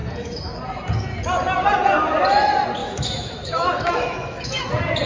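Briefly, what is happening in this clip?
Indoor volleyball rally: sharp smacks of the ball off players' hands and arms and the floor, amid players' and spectators' voices echoing in a large gymnasium.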